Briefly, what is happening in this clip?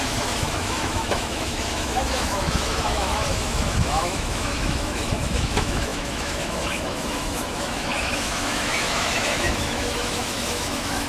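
Radio-controlled racing cars running around a dirt track: a steady mechanical noise of their motors and tyres that holds at an even level throughout.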